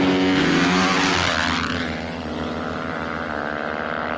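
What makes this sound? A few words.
dirt bike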